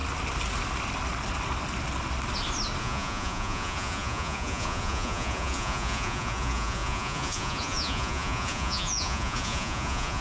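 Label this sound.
birds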